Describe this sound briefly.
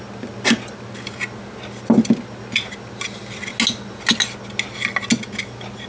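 Scattered light clicks and taps of a steel square and a pen being handled and set against a project-box panel on the bench.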